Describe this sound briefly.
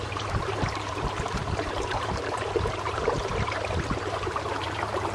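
Electric trolling motor humming steadily as the canoe moves, with its propeller wash churning and splashing behind the stern.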